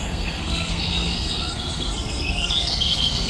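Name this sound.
bird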